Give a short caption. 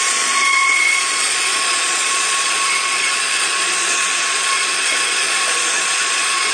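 CNC router spindle running with a steady high whine as its bit carves an ornamental relief into a wooden panel, with a constant hiss of cutting.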